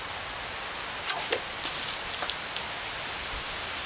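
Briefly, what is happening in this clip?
Steady outdoor rustle of wind.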